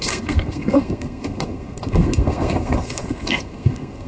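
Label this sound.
plastic wrap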